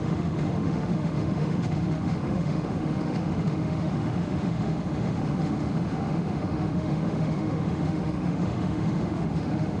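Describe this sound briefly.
Jet airliner cabin noise in flight.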